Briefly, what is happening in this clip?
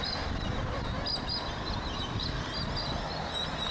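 Road traffic at a signalled intersection: cars running and passing.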